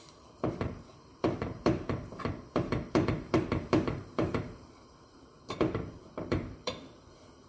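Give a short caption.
Metal spoon stirring ground walnuts frying in a little oil in a nonstick pot: irregular scrapes and clinks against the pot's bottom and sides, with a few longer scraping strokes.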